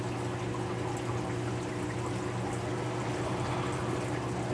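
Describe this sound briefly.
Reef aquarium's water circulation running: a steady trickle and pour of water, with a constant low hum underneath.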